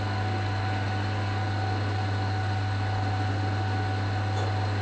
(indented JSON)
{
  "title": "Yerevan, Arménie - Using the lift",
  "date": "2018-09-02 11:40:00",
  "description": "Using the very old lifts of the Nairy 74 building. One is not working.",
  "latitude": "40.20",
  "longitude": "44.52",
  "altitude": "1169",
  "timezone": "Asia/Yerevan"
}